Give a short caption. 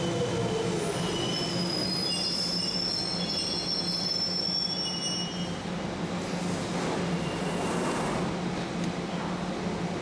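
London Underground train running on the track.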